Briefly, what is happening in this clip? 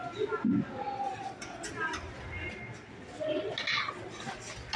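Light clinks and scrapes of a metal spoon against a beaker while baking soda powder is handled and scooped.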